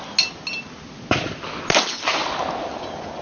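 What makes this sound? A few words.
pistol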